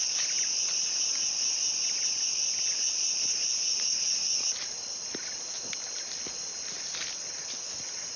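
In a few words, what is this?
insects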